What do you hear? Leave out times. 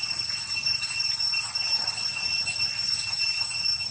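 A steady chorus of insects: several high-pitched tones that pulse evenly, over a faint low rumble.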